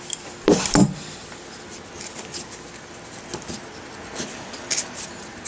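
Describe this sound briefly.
Small metal clicks, taps and knocks of a two-stroke engine carburetor body and its parts being handled in the fingers.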